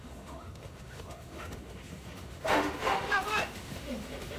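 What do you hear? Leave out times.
Voices of players and onlookers at a rugby match shouting and calling.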